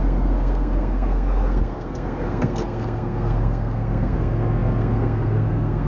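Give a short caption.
Dodge Charger's 3.5-litre high-output V6 idling steadily.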